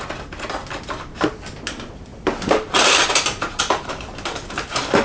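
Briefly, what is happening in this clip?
Board game components being taken out of a box's black insert by hand: a run of small clicks, taps and rustles.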